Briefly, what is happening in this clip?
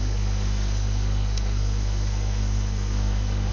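Steady low electrical hum with faint hiss.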